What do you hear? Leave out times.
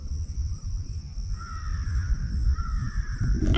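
Outdoor ambience: a steady high drone of crickets over a low rumble.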